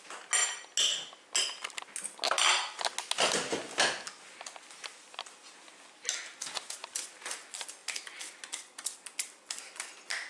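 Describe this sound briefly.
Scattered small clicks, taps and clatters of a plate and utensils being handled at a table while food is picked up and eaten.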